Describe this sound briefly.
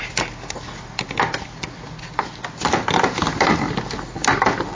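Close handling noise of fingers tapping and rubbing on a camcorder right by its microphone.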